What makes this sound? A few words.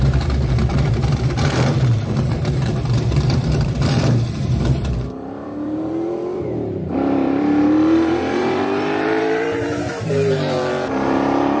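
car engine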